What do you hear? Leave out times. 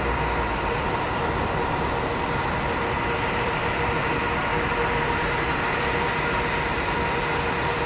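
Airbus A320-232's IAE V2500 turbofan engines at idle thrust as the airliner taxis and lines up on the runway: a steady whine over a constant rushing hiss.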